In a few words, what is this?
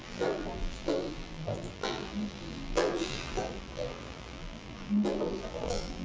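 chess pieces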